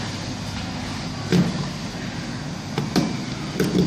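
Plastic magnetic contactors and a screwdriver being handled on a bench: a sharp knock about one and a half seconds in, then three or four quick clicks near the end, over a steady background hum.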